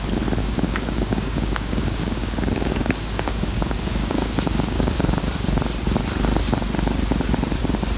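Three-month-old kitten purring softly and steadily while being stroked under the chin and on the chest: the purr of a sleepy, contented kitten asking for affection.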